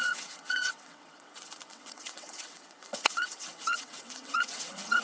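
A small animal making short, high chirping calls, about two a second, with a pause in the middle of the series. There is a single sharp tap a little past halfway, and some softer, lower calls that rise and fall near the end.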